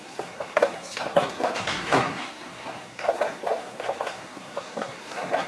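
Light clicks, taps and short scrapes of a palette knife picking up and working oil paint on a palette, irregular, a few a second.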